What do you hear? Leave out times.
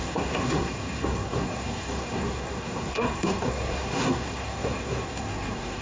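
Small balls of thick batter deep-frying in hot oil in a steel pan, a steady sizzle. A metal slotted spoon clinks against the pan a few times.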